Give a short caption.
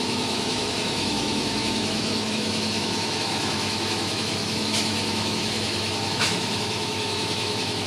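Electric drive of a Tehag 6000 kg welding positioner running steadily, tilting the table, with a steady hum and a few sharp clicks.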